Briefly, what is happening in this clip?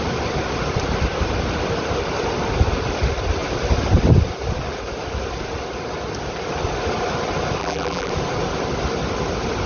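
Heavy rain falling steadily, a dense, even hiss.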